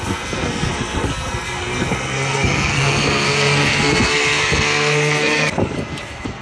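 Motorboat engine running at a steady hum, with wind buffeting the microphone and scattered knocks. The sound changes abruptly about five and a half seconds in.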